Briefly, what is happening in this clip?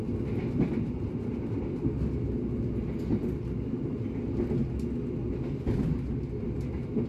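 Lodaya passenger train heard from inside the coach while it runs: a steady rumble of wheels on rail.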